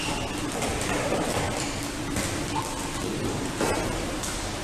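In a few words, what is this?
footsteps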